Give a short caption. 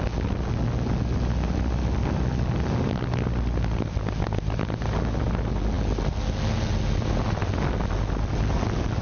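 Tarot quadcopter's electric motors and spinning propellers, heard up close from the camera on its frame as a loud, steady multi-pitched hum with a rushing noise over it.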